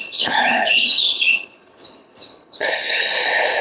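Woodland birds singing, a run of high chirps and warbles, with a single sharp click about half a second in and about a second of rustling hiss near the end.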